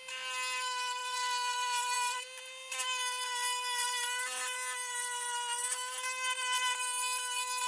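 Handheld high-speed rotary tool whining steadily as it grinds out the inside of a 2-inch PVC coupling to fit it over a pulley hub, with a short dip in the whine about two seconds in.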